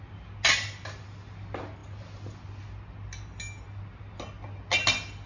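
Stainless steel spatula clinking and scraping against a ceramic bowl while fried noodles are served into it: a handful of sharp clinks, the loudest about half a second in and a quick cluster near the end, over a steady low hum.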